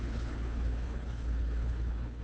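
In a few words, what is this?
traffic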